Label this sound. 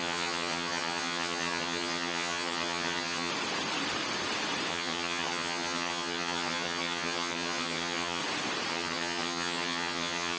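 waterfall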